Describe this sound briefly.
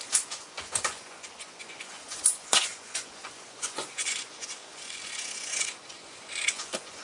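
Pencil and marker strokes on drawing paper: clusters of quick, sharp scratches with a few longer scratchy shading passes.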